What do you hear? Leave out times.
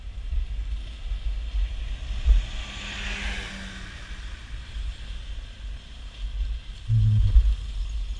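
Wind buffeting the microphone and road rumble while riding a bicycle, a gusty low rumble throughout.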